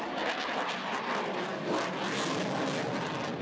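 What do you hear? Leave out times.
Jet fighter's engines at high power during a display pass.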